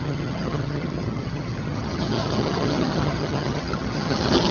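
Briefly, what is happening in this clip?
Outboard-powered center-console boats running past at speed: a steady engine drone with the rush of their wakes.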